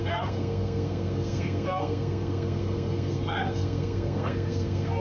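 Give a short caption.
Steady low hum of an idling city transit bus, with voices talking over it.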